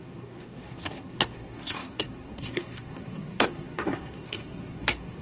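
Stack of Prizm football trading cards being flicked through by hand, one card at a time: faint, irregular sharp clicks and slaps of card against card, starting about a second in.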